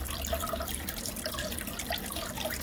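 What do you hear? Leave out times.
Aquarium water trickling and bubbling steadily, as circulating tank water does, with many fine ticks and a steady hum underneath.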